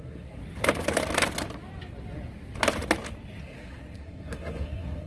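Live bass flopping in a plastic weigh-in crate on a scale: two short bursts of rattling and splashing, about half a second in and about two and a half seconds in, over a low steady background rumble.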